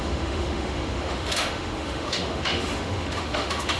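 Hand ratchet wrench clicking as it is worked on a bolt of a mini bike frame. A few separate clicks come first, then a quick run of clicks near the end. The ratchet is being turned in reverse, the wrong way.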